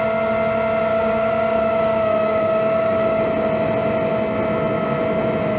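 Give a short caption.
A 7-inch FPV quadcopter's motors and propellers whining steadily in flight, a layered buzzing drone whose pitch shifts only slightly, over a rushing noise.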